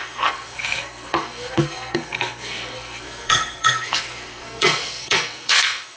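A toddler banging a plastic spoon against a glass measuring cup and the kitchen counter: a string of irregular knocks and clinks, about two a second, some ringing briefly.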